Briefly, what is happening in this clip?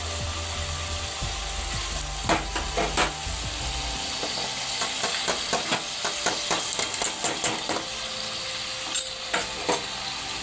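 Chicken pieces sizzling steadily in hot oil in a kadhai as ginger-garlic paste goes in, with a metal spatula knocking and scraping against the pan while the pieces are stirred.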